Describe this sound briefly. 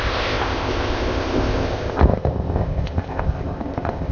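Shallow surf washing over a reef flat with a hissing wash.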